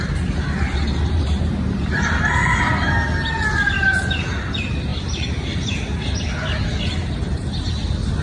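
A rooster crows once, starting about one and a half seconds in: one call of about a second and a half that falls slightly in pitch at the end. Small birds chirp throughout over a steady low rumble.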